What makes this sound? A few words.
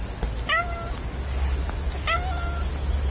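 cat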